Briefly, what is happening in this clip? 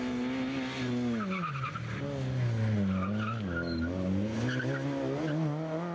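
Fiat Cinquecento rally car's engine revving hard, its pitch climbing and dropping again and again as it is driven flat out through tight corners, with short tyre squeals in between.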